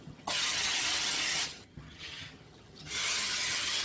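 An aerosol can of Pam cooking spray hissing onto a baking sheet in two long sprays, each lasting over a second, the second starting about three seconds in.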